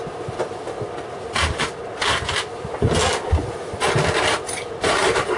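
Small plastic building bricks being handled and sorted, with short clattering clicks and rustles coming about once a second.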